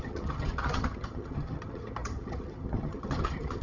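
Light fixture being moved and adjusted by hand: a run of irregular small clicks, taps and rattles.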